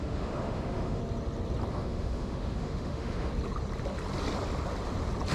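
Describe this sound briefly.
Waves washing over shallow coastal water, with wind buffeting the microphone.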